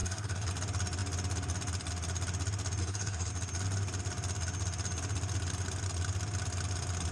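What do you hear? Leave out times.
Demolition derby car's engine running steadily at idle as the car creeps along, heard from inside the stripped-out cab.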